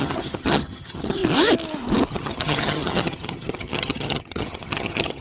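Hands rummaging in a zippered tackle bag, plastic bait packages rustling and clicking, with a goose honking briefly about a second in.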